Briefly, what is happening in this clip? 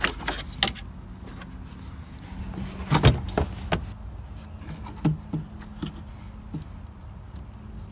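Scattered sharp plastic clicks, knocks and light rattles as a Ford Focus MK2 headlight unit is handled, its wiring connector unplugged and its old H7 dipped-beam bulb taken out.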